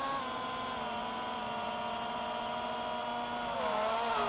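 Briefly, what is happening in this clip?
iFlight DC5 FPV drone's motors and propellers whirring steadily.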